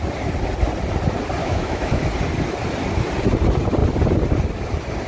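Rough surf breaking and washing in over and over, driven by strong monsoon wind, with wind buffeting the microphone.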